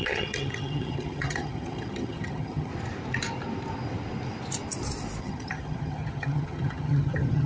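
Half a lemon being squeezed and rubbed over a whole raw fish on a steel plate: a few sharp clicks and taps, the loudest under half a second in, among faint wet handling sounds. A low hum builds near the end.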